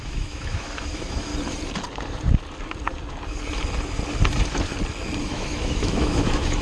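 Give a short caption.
Mountain bike descending a dirt trail: wind buffeting the microphone over tyres rolling on dirt, with frequent short knocks and rattles as the bike goes over bumps.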